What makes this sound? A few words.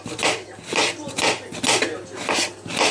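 knife chopping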